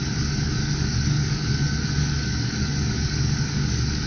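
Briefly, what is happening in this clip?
Steady whoosh of many computer cooling fans from GPU mining rigs, unchanging throughout, with a thin steady high tone over it.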